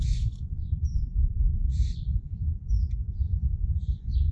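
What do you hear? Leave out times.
Small birds chirping in short, high calls scattered through, over a steady low rumble.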